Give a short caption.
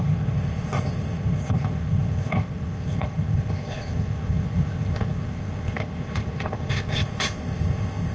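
Cleaver slicing bitter gourd on a round wooden chopping block.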